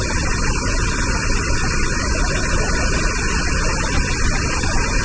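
Steady low hum with a faint hiss: background noise on the recording microphone, with no distinct events.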